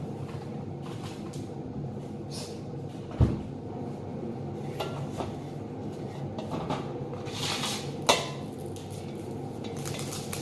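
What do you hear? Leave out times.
A knife and kitchen utensils clink and clatter against a large stainless steel tray, about six sharp knocks at irregular intervals, over a steady low hum.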